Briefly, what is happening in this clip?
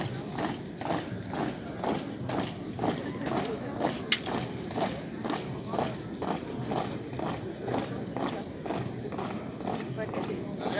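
A column of soldiers marching in step on a wet asphalt road, their boots striking together in a steady, even rhythm.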